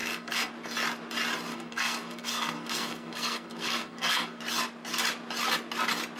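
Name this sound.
scraper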